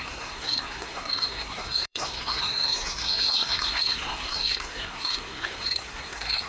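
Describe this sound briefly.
Flowing stream water running steadily, with birds singing.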